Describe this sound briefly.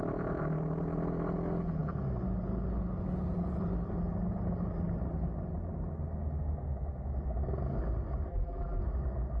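Motorcycle engine running under way, with heavy wind and road rumble.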